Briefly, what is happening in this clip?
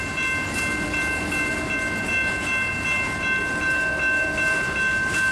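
Freight train rolling past at close range, wheels rumbling and clacking over the rail joints. Underneath runs a steady high ringing of several tones held through the whole stretch, with short lower tones now and then.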